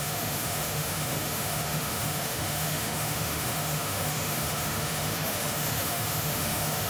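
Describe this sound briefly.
Boondi drops of besan batter frying in hot oil in a kadhai: a steady sizzle, with a low steady hum underneath.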